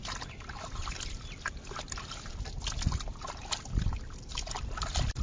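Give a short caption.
Hands digging and squelching through thick wet mud, with many short irregular wet clicks and sucking sounds as the mud is pulled apart.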